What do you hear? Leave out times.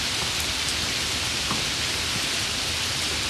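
Steady, even hiss of water, with a few faint drip-like ticks.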